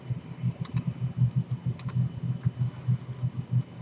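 Computer mouse double-clicked twice, about a second apart, with a faint low hum underneath.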